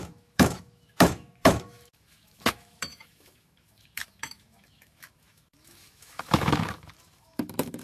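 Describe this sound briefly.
Water splashing as cow leg pieces are washed.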